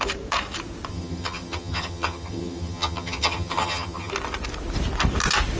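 Small screwdriver working a screw out of a model car's black plastic display base: light, irregular clicks and ticks of the tip and plastic, with a louder clatter of a few strokes near the end.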